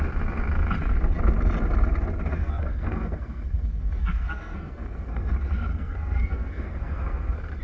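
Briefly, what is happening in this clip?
Luge cart rolling fast down a concrete track: a steady rumble of its wheels on the concrete and wind buffeting the microphone.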